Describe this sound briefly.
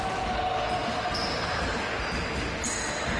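Basketball practice in a gym hall: basketballs bouncing on the hardwood floor, with short high squeaks of sneakers on the court.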